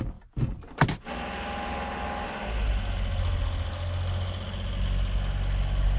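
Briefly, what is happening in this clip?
Scattered knocks and thunks as the tailgate is handled and gear and plastic containers are loaded into the truck's camper shell.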